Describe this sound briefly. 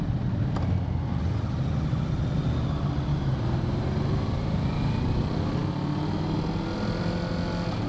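2017 Kawasaki Ninja 650's parallel-twin engine on its stock exhaust, pulling away and accelerating through the gears: its pitch climbs and drops back several times as it shifts up, over a steady low wind rumble.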